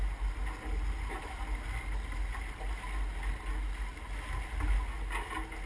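Wind buffeting the microphone in an unsteady low rumble, over the rush of water along the hull of a sailboat under sail.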